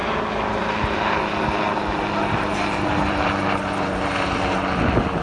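Helicopter flying overhead, a steady drone of engine and rotor, with a few low thumps that are loudest near the end.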